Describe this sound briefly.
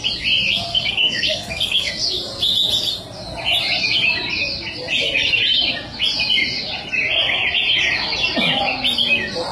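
Many caged red-whiskered bulbuls singing at once, a dense chorus of quick chirping phrases that overlap without a break, with people's voices murmuring underneath.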